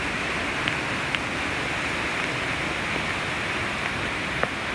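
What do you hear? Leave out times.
Floodwater rushing over a dam's overflow spillway in heavy rain: a steady, dense rush of water noise with no let-up, with a few faint ticks scattered through it.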